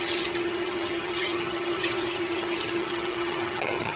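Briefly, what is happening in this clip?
Water pouring and sloshing in a wok of soup over a steady hum, with a few light knocks of utensils against the pan.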